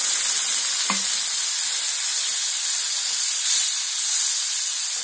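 Spiced onion-paste curry with potatoes sizzling in a hot nonstick frying pan just after water has been poured in, as it is stirred with a silicone spatula: a steady hiss, with a light knock about a second in.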